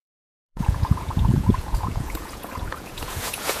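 Silence for under a second, then a small woodland spring trickling out of a rock bank, with a few low bumps of the camera being handled.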